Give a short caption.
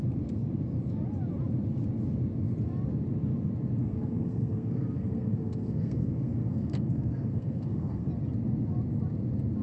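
Steady, deep cabin noise of an airliner in flight, heard inside the cabin at a window seat over the wing: jet engine and airflow sound with an even rumble throughout.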